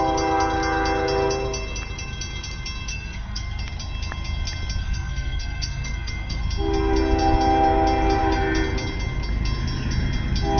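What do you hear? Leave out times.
Diesel locomotive horn sounding the grade-crossing signal as a train approaches: four long blasts with a short one before the last, each louder as the train nears.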